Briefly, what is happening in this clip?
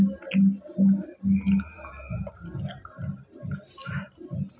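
A person chewing food close to a clip-on microphone.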